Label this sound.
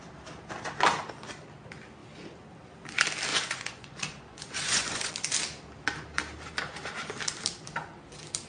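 plastic packaging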